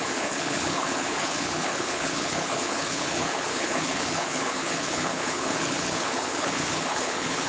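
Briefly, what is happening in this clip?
Homemade band sawmill running steadily, its gasoline engine driving the band blade as the head travels through a timber in a cut.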